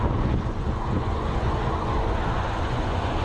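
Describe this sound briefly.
Steady wind rush over the microphone and tyre noise from a bicycle ridden at about 29 km/h on a highway.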